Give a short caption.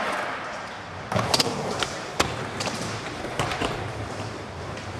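Skateboard wheels rolling on the park's floor and wooden ramps, with many sharp board clacks and landing slaps scattered throughout.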